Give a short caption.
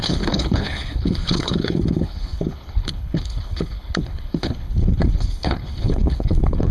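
Clicks and knocks of rope, rod and reel being handled aboard a fishing kayak, over a heavy low rumble.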